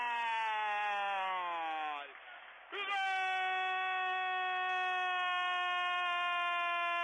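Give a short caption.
A football commentator's drawn-out shouted goal cry, 'gooool', held in long loud notes whose pitch slides downward.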